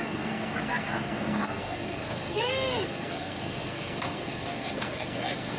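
People's voices murmuring and calling out as a group arranges itself for a photo, over steady background noise; one high, rising-and-falling call stands out about three seconds in.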